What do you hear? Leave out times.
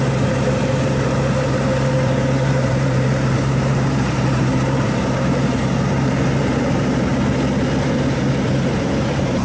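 Engine of a Kaneko hammer-knife flail mower on a rubber-tracked crawler running steadily under load, with the flail rotor chopping weeds.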